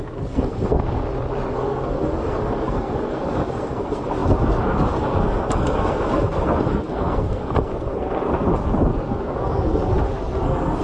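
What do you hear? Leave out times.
Wind buffeting the microphone and mountain bike tyres rolling over a dirt trail while riding, a steady rushing noise with occasional sharp clicks and rattles from the bike over bumps.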